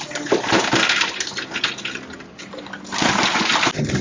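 Popcorn poured from a plastic snack bag, the popped kernels falling into a glass dispenser and then onto a ceramic dish, with the bag crinkling. A burst of pouring at the start, a lull, then more pouring from about three seconds in.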